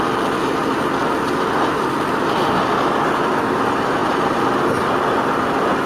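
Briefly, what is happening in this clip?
Steady hiss of a brazing torch flame heating a copper refrigerant line joint.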